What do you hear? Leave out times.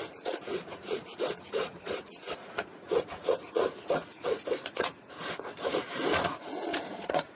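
Flat shoelaces being pulled through the eyelets of a sneaker as it is unlaced: quick, repeated rubbing strokes, with a few sharper clicks.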